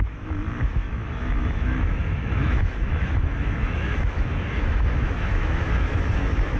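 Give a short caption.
Motocross bike engine racing hard, heard close up from an onboard action camera. The revs climb and fall again and again as the throttle is worked through the gears.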